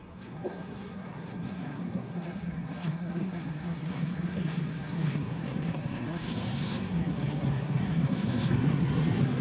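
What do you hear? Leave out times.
Six-car ER9M electric multiple unit pulling into the platform.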